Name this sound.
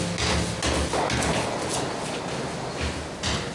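footsteps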